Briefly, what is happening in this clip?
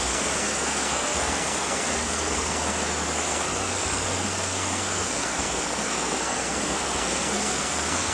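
Heavy downpour: a steady, loud hiss of rain pouring onto roofs, cars and pavement, with a low rumble that comes and goes.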